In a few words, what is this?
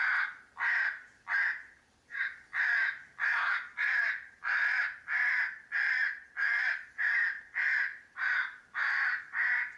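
crow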